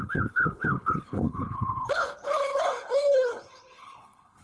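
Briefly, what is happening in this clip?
Chicken calling.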